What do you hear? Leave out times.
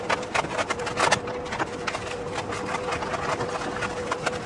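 Plastic packaging wrap crinkling and rustling in quick irregular crackles as it is pulled off a steel tow bar receiver hitch, over a faint steady hum.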